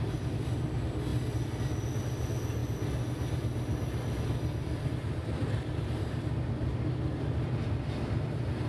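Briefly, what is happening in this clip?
A GE diesel locomotive's engine drones steadily under load as it climbs a grade, heard from inside the cab.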